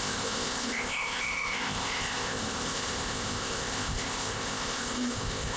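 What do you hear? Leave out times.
Asian honey bees (Apis cerana) buzzing steadily around an opened hive during a frame inspection, a continuous low hum.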